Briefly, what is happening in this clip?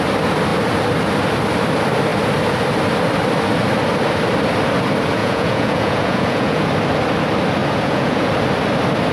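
Rushing whitewater of a mountain river pouring over rapids and falls through a rock gorge: a steady, unbroken rush of water.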